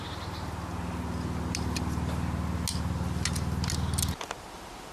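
Sharp clicks and light knocks of metal grill tongs setting a grilled pork tenderloin down on a wooden cutting board, over a steady low hum that cuts off suddenly about four seconds in.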